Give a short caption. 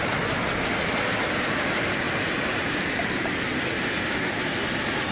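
Steady rushing hiss of burning red hand flares.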